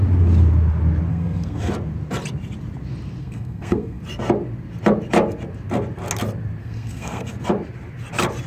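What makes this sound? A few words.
paint scraper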